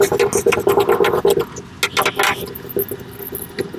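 Antenna rods being screwed by hand onto the threaded metal prongs of a flat-panel TV antenna: rapid small clicks and scrapes of the threads, densest in the first second and a half, then a few scattered clicks.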